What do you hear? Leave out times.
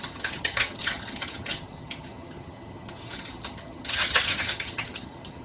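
Clear plastic packaging crinkling and crackling as it is handled and turned over in the hands, in two spells.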